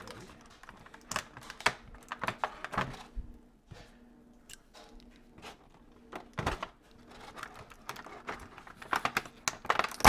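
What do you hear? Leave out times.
Hard plastic parts clicking and rattling against a clear plastic blister tray as they are lifted out of it, in several bursts of clicks with pauses between.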